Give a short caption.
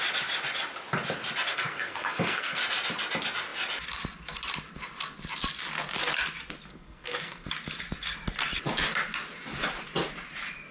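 Close-up handling sounds of bass guitar maintenance.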